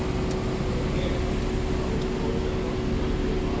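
BMW F33 428i running at idle: a steady hum with a faint, even whine held at one pitch.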